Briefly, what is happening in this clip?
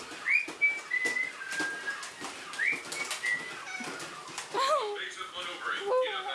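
Walking toy robot's motors and feet clicking on a hard floor in a steady, quick run of ticks.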